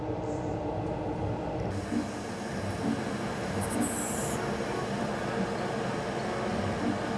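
Steady hiss over the stove, with a few soft splashes as eggplant slices are dropped one by one into the pot of water. A brief sharper hiss comes about three and a half seconds in.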